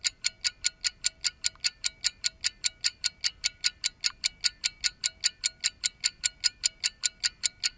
Unnamed Road, Malton, UK - pocket watch ticking number two ...
pocket watch ticking number two ... a waltham moon pocket watch made 1960s ... jrf contact mics attached to shell to olympus ls 14